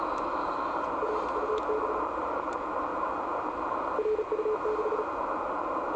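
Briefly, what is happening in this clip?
Icom IC-7600 transceiver audio on the 17 m band: steady receiver hiss with a single-pitch Morse code (CW) tone keyed on and off in short groups.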